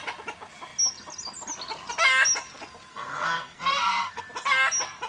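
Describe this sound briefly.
Brahma chickens calling.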